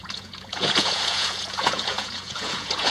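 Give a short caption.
A hooked redfish thrashing and splashing at the surface beside the boat as it is brought to the landing net.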